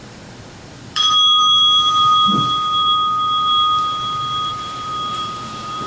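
A meditation bell struck once about a second in, ringing on with a slowly fading clear tone that marks the end of the sitting period.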